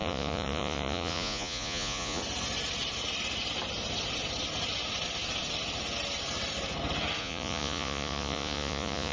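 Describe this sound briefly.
Homemade table circular saw running steadily while ripping a mahogany log lengthwise, its large blade cutting continuously through the wood.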